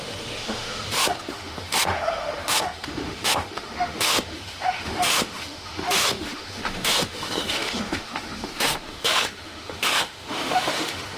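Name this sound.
cleaver chopping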